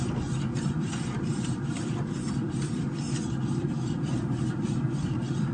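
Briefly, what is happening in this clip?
Notched metal scraper blade of a grill brush scraped back and forth over barbecue-sauce-fouled grill grates.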